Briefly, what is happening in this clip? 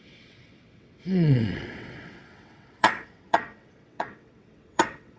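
A man's low vocal sound, like a sigh, sliding down in pitch.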